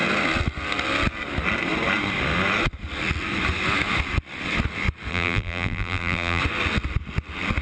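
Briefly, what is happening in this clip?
Motocross dirt bike engine racing at high revs, repeatedly rising and dropping back with the throttle, heard close up from a helmet camera, with other bikes racing alongside.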